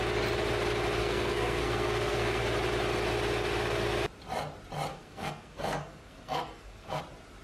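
Lathe running with a 6 mm end mill in the spindle, milling a slot into a steel part, as a steady machine noise with a held whine. It cuts off suddenly about three and a half seconds in, followed by about six rasping strokes of a small hand file on the metal part, roughly two a second.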